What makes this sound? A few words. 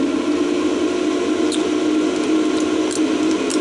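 desoldering gun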